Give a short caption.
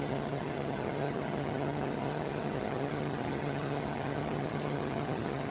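Mumbai Metro train running at speed, heard from inside the carriage: a steady running noise of wheels on the track and the moving car, unchanging throughout.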